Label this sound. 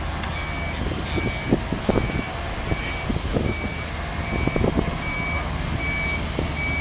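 backup alarm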